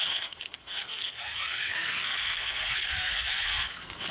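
High-pitched whine of a radio-controlled scale truck's electric motor and gears as it crawls over concrete blocks. The whine cuts out briefly about half a second in, rises in pitch about one and a half seconds in, and fades near the end.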